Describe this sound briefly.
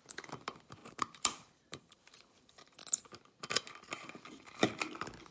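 Capuchin monkey handling a bottle and working its screw cap with hands and teeth: irregular bursts of clicks, scrapes and crinkling, broken by short pauses, with brief high squeaks now and then.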